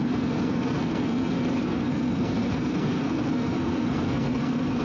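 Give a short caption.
Scania R580's V8 diesel engine held at high rpm with the throttle open, running at a steady pitch and level, heard close up at the engine bay.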